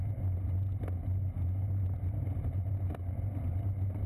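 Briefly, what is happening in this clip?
Steady rumble of wind buffeting and road vibration picked up by a GoPro Hero 2 mounted on a bicycle's seat post as the bike rolls along a paved path. The low rumble is loud and unbroken throughout.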